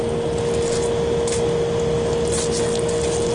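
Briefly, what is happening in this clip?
Kitchen knife slicing cooked octopus on a plastic-covered chopping board: irregular soft cuts and sharp knocks of the blade on the board, over a steady hum.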